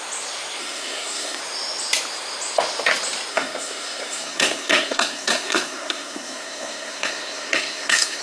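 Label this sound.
knife chopping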